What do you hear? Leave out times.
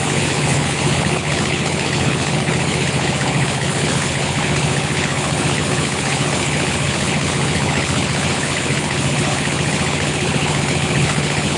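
Band sawmill sawing lengthwise through a large hollow log: a loud, steady machine drone with a strong low hum.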